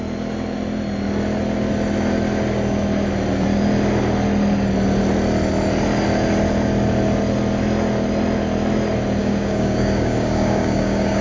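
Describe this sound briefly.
CFMoto 500A quad bike's single-cylinder four-stroke engine running under steady throttle while riding, heard up close from the rider's helmet camera. The engine pitch holds fairly even, shifting slightly a few times.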